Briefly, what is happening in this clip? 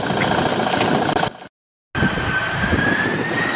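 Airbus A319-111's CFM56 jet engines at takeoff thrust, a steady heavy engine noise with a constant whine, as the airliner lifts off and climbs away.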